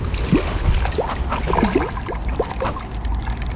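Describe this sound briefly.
Water splashing and sloshing at the river's edge as a hooked mullet is played in close to the bank on a spinning rod. The splashes come in short, irregular bursts.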